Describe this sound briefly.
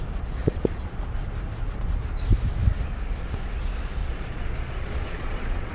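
Outdoor trackside ambience: a steady low rumble of wind on the microphone.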